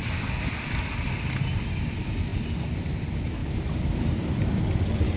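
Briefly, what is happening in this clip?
Passing motor traffic on a flooded road, a motorcycle among it, mixed with wind buffeting the microphone in uneven low rumbles.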